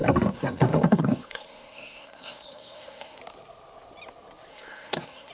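Spinning reel cranked hard in a fast burst for about a second, its gears clicking rapidly, as a lure is retrieved. A few sharp knocks come near the end.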